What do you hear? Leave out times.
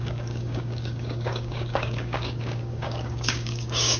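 Close-up eating sounds: cheese Buldak ramen noodles slurped off chopsticks.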